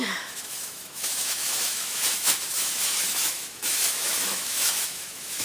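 Bubble wrap being gathered and crumpled by hand: a continuous crinkling rustle of plastic, with a few sharper crackles.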